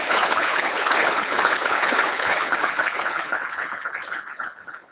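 Audience applauding, a dense patter of many hands clapping that thins out and fades away over the last two seconds.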